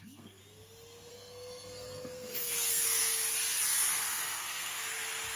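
Numatic Nuvac cylinder vacuum cleaner switched on: the motor spins up with a quickly rising whine that settles into a steady high hum. The rush of air grows much louder about two and a half seconds in, as the suction builds.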